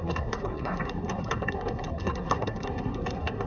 Differdange, Luxembourg - Fan
In an underground mine, a very big fan (diameter 3 meters) is naturally turning with air. Because of the outside temperature, it's not turning everytime the same. For example, recordings made 20 years ago are very different.
France